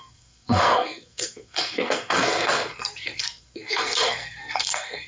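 Close-miked chewing and wet mouth smacks of a person eating a spongy vanilla bean mug cake, in irregular bursts, the loudest about half a second in, with light clicks of a metal spoon in a ceramic mug.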